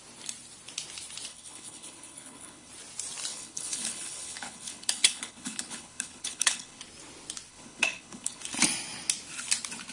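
Irregular small plastic clicks and handling noises as ink dampers and their plastic tubes are pushed into place on a printer's printhead, the clicks coming more often and louder in the second half.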